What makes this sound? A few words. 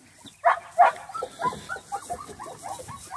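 dog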